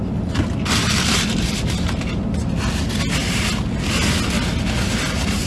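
Chewing a mouthful of fried chicken sandwich, with a paper napkin rustling and crumpling in several stretches as it is wiped across the mouth.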